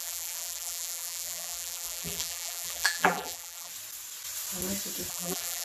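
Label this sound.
frying food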